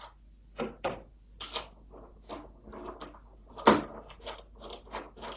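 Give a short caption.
Hands working at the front rim of a plastic pulk sledge, fitting hardware for a tow bar: a run of irregular light knocks, scrapes and rustles.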